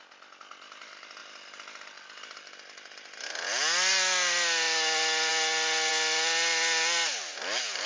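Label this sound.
chainsaw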